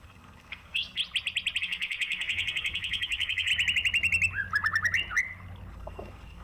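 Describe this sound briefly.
White-rumped shama singing.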